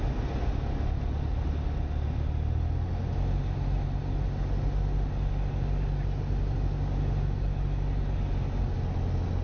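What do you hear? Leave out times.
Single-engine light aircraft's piston engine and propeller running, heard inside the cockpit as a steady loud drone with wind noise.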